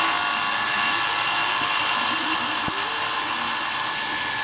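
Metal lathe spinning a propeller while a 12 mm drill bit in the tailstock bores out its hub: a steady, high-pitched machining sound.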